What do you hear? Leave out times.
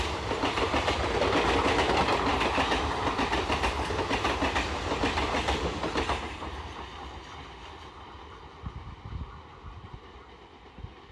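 Indian Railways express train's passenger coaches passing at speed on the track beside the platform: a loud rumble with rapid wheel clatter over the rail joints.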